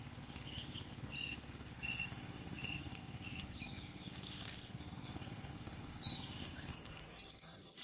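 Baby monkey giving one short, loud, high-pitched squeal near the end that rises steeply in pitch. Before it there are only faint scattered chirps.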